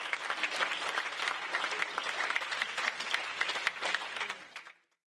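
A crowd clapping and applauding, dying away a little after four and a half seconds in.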